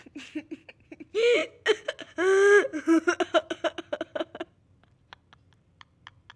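A high-pitched voice giggling and squealing in short bursts, two longer squeals the loudest, then stopping about four and a half seconds in, after which faint sharp clicks come about three a second.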